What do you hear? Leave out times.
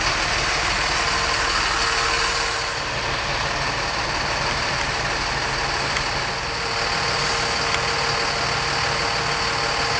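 A 2006 Freightliner M2 box truck's 230-horsepower Mercedes diesel engine idling steadily, its tone shifting abruptly a few times.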